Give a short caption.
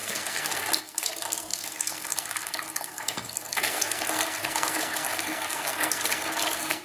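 A stream of water from a hose splashes into a plastic bucket that already holds water.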